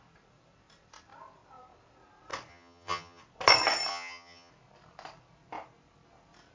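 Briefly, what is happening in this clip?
A spanner and metal engine parts clinking irregularly as the cylinder head of a Yamaha Mio Soul scooter engine is unbolted.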